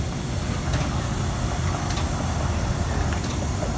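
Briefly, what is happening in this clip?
Steady low hum and hiss from the steam plant of a trailer-mounted whistle rig with its whistle not yet blowing.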